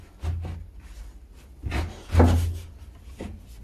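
Sawn wooden panels being handled and set down on a workbench: a few dull wooden knocks and scrapes, the loudest about halfway through.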